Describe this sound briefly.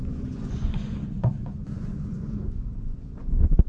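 Plastic zip-top bag crinkling and rustling as walleye fillets are shaken in flour.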